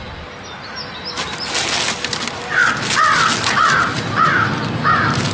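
Hooded crow cawing: a run of about six short calls, roughly half a second apart, starting about two and a half seconds in. Before and under them, a scratchy rustling as the crow picks at a paper plate in a wooden bin.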